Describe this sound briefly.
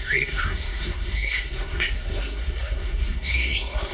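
Javan bush lark (branjangan, Mirafra javanica) singing in a string of short, high, chirping phrases with brief pauses between, over a steady low hum.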